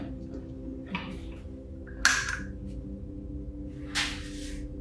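Short clicks and clatters of hands working clips and a bench power supply on an electrolysis rust-removal bath. The loudest is a sharp click about two seconds in, followed by a brief rustle about four seconds in, over a steady low hum.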